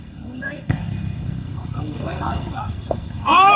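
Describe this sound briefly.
A volleyball being struck during a foot-volleyball rally.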